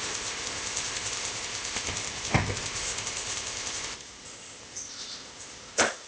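Handling noise and steady electrical hum from a bow-mounted camera, with a short bump about two and a half seconds in. Then, after a drop to quieter woods, the sharp crack of a compound bow being shot, followed a third of a second later by a second, fainter smack.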